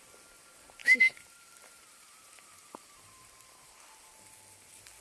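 A short, sharp whistle from a person, in two quick pulses about a second in; otherwise only faint ticks and rustles.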